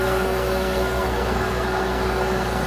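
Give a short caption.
Road traffic at a level crossing.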